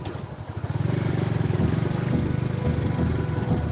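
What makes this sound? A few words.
engine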